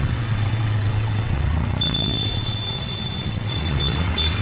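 Road traffic: a motor vehicle's engine running with a steady low hum, and a thin high tone joining about two seconds in.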